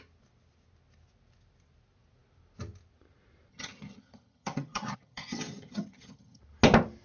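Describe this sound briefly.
Metal hand tools clinking and scraping against a bathtub's steel drain grate and enamel.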